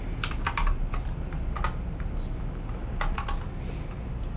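Typing on a computer keyboard: keystrokes in a few short runs with pauses between, as a spreadsheet formula is entered.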